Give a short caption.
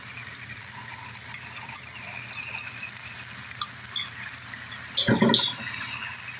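Stir-fry vegetables sizzling steadily in a hot wok as sauce is poured in from a bowl.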